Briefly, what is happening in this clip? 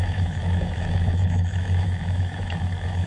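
Steady low rumble of wind buffeting and mount vibration on an action camera moving along a bumpy dirt trail, with a few faint ticks.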